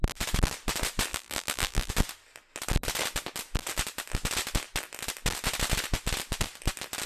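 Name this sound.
firework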